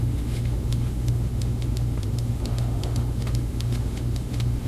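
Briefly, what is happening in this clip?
Hands pressing and rubbing over a bare back and a towel during a chiropractic back mobilisation, with scattered small clicks and rustling over a steady low hum.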